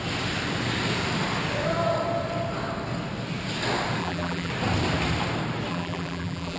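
Hockey skate blades scraping and carving on the ice, echoing in the rink, with louder scrapes about halfway through as players close in on the net. A player gives a short shout about two seconds in.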